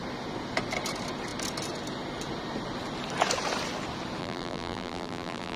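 A large wels catfish splashing as it is slid back into the river over the side of a boat, about three and a half seconds in, after a few light knocks while it is handled. A steady background hiss runs underneath.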